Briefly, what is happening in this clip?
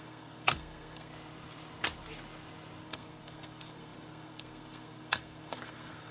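Trading cards being handled: a few sharp clicks and taps as cards are flipped and set down, four of them louder than the rest, over a faint steady hum.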